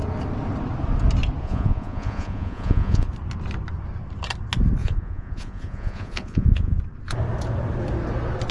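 Scattered small metallic clicks and clinks as a golf cart's battery cables and terminal hardware are handled, over a steady low rumble.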